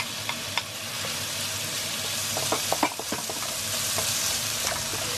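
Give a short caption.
Diced red and yellow bell peppers sizzling as they sauté in a nonstick frying pan. A wooden spatula stirring them scrapes and taps against the pan now and then.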